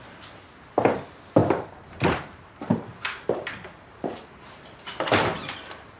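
A series of about eight soft knocks and thuds, irregularly spaced, the loudest near the end.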